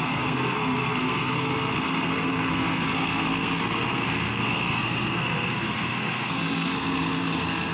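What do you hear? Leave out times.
Fiat 640 tractor's diesel engine running steadily under load while pulling a laser land-levelling blade.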